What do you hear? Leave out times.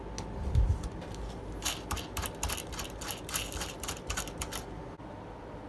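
Gloved hands handling and fitting small painted wooden trim pieces on a wooden model train car body: scattered light clicks, taps and rustling.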